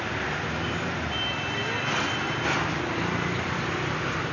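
Steady background noise of a busy market shop, with a faint steady high tone for about a second and a half near the middle.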